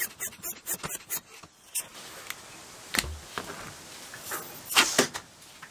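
1950s Aerite single-piston foot pump worked quickly by hand, puffing air into a balloon at about four strokes a second and stopping about two seconds in. A low knock follows, then a louder pair of sharp snaps near the end.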